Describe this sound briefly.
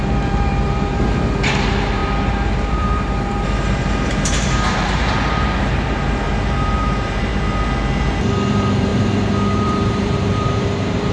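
Mototok Spacer electric towbarless aircraft tug moving a Boeing 787-9, its warning beeper sounding over and over in short repeated beeps above a steady hum.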